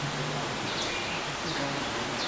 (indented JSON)
{
  "title": "Tropical House Cologne Zoo, Cologne, Germany - Tropical House Cologne Zoo",
  "date": "2022-03-08 12:30:00",
  "description": "Record from inside the tropical house of Cologne Zoo /w Zoom H6 Black",
  "latitude": "50.96",
  "longitude": "6.98",
  "altitude": "46",
  "timezone": "Europe/Berlin"
}